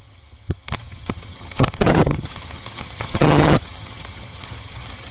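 Film soundtrack noise from the head of an old optical-sound print: a few sharp clicks, then two loud half-second bursts of crackling noise, settling into a steady hiss.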